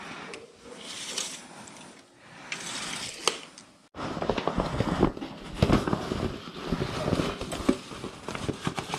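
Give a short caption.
Rustling and crinkling of a fabric cart liner bag being handled and fitted into an aluminium frame, with scattered sharp clicks and knocks.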